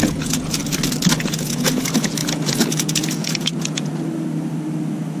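A freshly landed fish flopping on the plastic deck of a fishing kayak: a quick run of light taps and rattles that thins out about three and a half seconds in, over a low steady hum.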